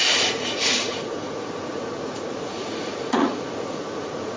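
Playing cards being handled on the playmats of a wooden table: a brief soft rustle at the start, then one sharp tap a little over three seconds in, the loudest sound.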